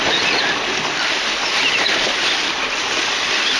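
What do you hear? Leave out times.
Radio-controlled rock crawler trucks crawling through dry fallen leaves and over rocks.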